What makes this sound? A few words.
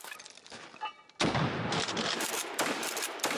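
gunshots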